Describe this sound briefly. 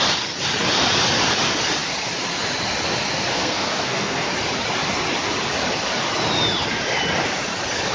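JetCat P-20 micro turbojet spooling up from idle.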